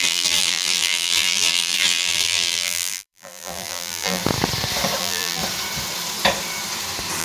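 Butter melting in hot cooking oil in a nonstick wok, sizzling loudly. It cuts off abruptly a little before halfway, and a much quieter steady sizzle of chopped onions frying in oil follows, with a few light clicks.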